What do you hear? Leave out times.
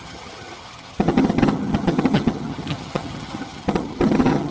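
Starmine fireworks.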